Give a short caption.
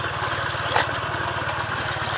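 Water splashing and sloshing as a wire-mesh basket of tilapia fingerlings is dipped and worked in a pond net pen, over a steady low motor hum.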